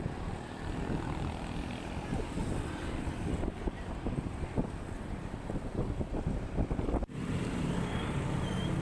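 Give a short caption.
Traffic and wind noise heard from a moving bicycle: a dense low rumble of passing vehicles and air on the microphone.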